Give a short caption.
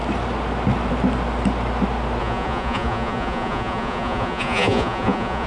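Scattered light clicks and taps of hand marking tools: a steel rule, a small square and marking gauges set down and shifted against wooden lattice bars while lines are scribed. About a dozen short sharp clicks.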